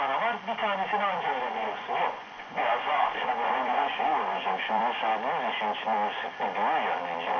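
Continuous talk from TRT 1 Radyo Bir, a Turkish station on 954 kHz mediumwave, played through the speaker of a Sony ICF-SW7600GR portable receiver. It is long-distance AM reception: narrow, thin-sounding audio with faint hiss behind the voice.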